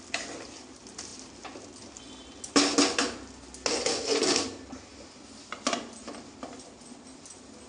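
A wooden spatula knocking and scraping in a kadai, then a glass lid clattering as it is set onto the pan about three to four and a half seconds in, followed by a couple of lighter knocks.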